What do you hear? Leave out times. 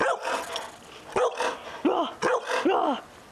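A dog barking in play.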